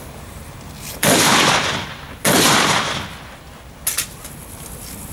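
Two gunshots about a second and a quarter apart, each echoing off for most of a second, from a competitor firing while kneeling at a practical shooting stage. A lighter, sharp click follows a little later.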